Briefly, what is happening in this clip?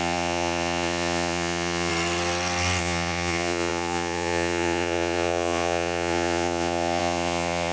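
Large petrol chainsaw running at high speed while its bar saws through a thick log, the engine note sagging and wavering under the load for a while.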